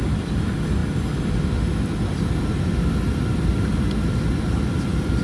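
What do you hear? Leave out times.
Steady low rumble inside an airliner cabin on descent: engines and air rushing past the fuselage. A faint high whine sits above it.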